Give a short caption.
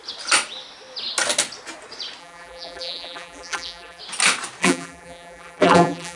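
Wooden knocks and clunks as a long hardwood board is set into and lifted out of plywood vertical gravity edge clamps, with about six sharp knocks spaced irregularly.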